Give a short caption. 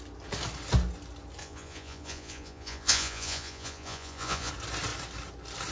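Plastic packaging crinkling and rustling as it is handled.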